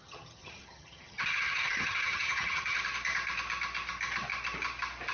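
Homemade prize wheel spinning, its plastic flapper clicking against the pegs on the wheel's rim. The clicking starts suddenly and fast about a second in, then slows and fades as the wheel coasts to a stop near the end.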